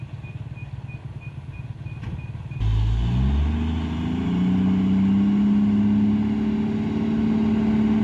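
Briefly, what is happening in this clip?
Loaded diesel cargo truck labouring up a steep grade under heavy load. After a faint rumble.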